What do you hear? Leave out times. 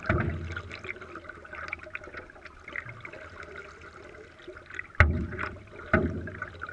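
Water gurgling and trickling against a stand-up paddleboard as it is paddled along.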